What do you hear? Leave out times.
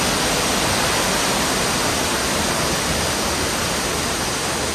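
Steady, unbroken rush of water falling down a waterfall.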